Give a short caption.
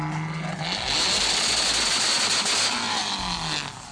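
An engine running at a steady speed.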